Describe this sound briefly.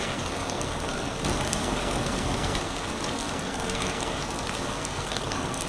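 Oil sizzling on a flat griddle as dongeurang-ttaeng patties and a mung bean pancake fry. A few sharp clicks and scrapes of metal tongs and spatula on the griddle stand out.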